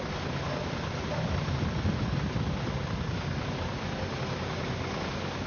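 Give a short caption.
Steady outdoor background rumble with faint, indistinct voices.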